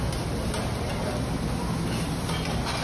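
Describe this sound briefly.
Metal spatulas scraping and clinking on a hot flat-top teppanyaki griddle as fried rice and egg are stirred and chopped, with a steady sizzle under scattered sharp clicks.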